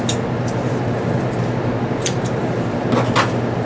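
Scissors snipping through the thread chain that links pairs of sewn fabric squares, cutting them apart: several short, quiet snips at uneven intervals.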